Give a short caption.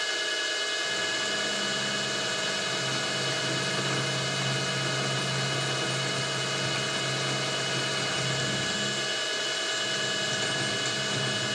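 Milling machine spindle running a 6 mm carbide three-flute end mill at about 1000 RPM, hand-fed through a slot in metal: a steady whine with the sound of cutting.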